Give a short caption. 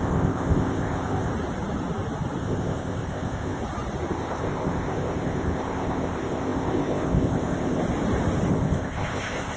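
Ocean surf breaking and washing up a sandy beach, a steady loud rush, with wind noise on the microphone.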